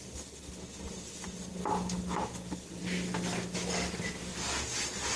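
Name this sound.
room tone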